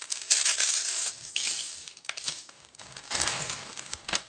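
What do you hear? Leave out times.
Corn chips crushed by hand into a plastic bowl, crunching and crackling in irregular bursts with short pauses between handfuls.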